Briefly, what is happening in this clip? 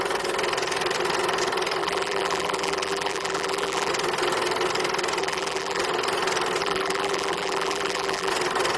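A machine running at a steady, unchanging pace, with a strong mid-pitched hum.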